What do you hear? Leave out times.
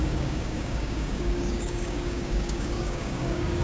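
1989 Mitsubishi Pajero driving along beach sand, its engine and tyres making a steady low rumble.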